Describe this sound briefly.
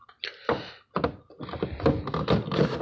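Items being handled and set down inside an open refrigerator: irregular knocks and clunks of containers against the plastic shelves and door bins.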